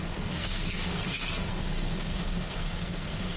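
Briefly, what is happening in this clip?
Sliced onions and spice masala sizzling as they fry in a steel kadai.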